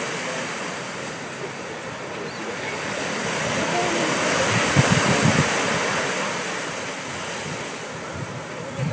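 Ocean surf washing up a sandy beach, swelling to its loudest about halfway through and then easing off, with wind buffeting the microphone in a few low thumps.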